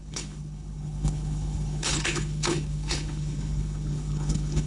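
Piano-key transport buttons of an Akai CS-M01A cassette deck clicking as they are pressed, several sharp mechanical clicks with a cluster in the middle, over a steady low hum while the tape is stopped between songs.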